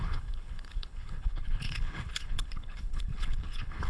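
Irregular clicks and knocks from climbing harness gear and lanyard hardware, over a constant low rumble of handling and rubbing on a body-worn action camera.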